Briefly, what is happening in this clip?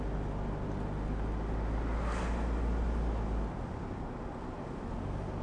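Car driving along a town road, heard from inside the cabin: steady road and engine noise, the engine's low drone swelling and fading several times, with a few brief whooshes.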